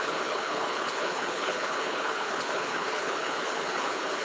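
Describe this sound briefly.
Gas torch flame hissing steadily while heating a brass fitting on a sabre blade for soldering, in several stretches that change level abruptly.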